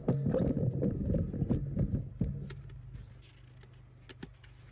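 A plastic fuel filter and cap being handled and fitted into the housing: a quick run of clattering knocks and rattles that dies down about two and a half seconds in, leaving a steady low hum and a couple of faint clicks.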